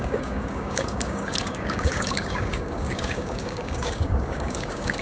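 River water lapping and trickling against the bank right at the microphone, with scattered small splashes and drips.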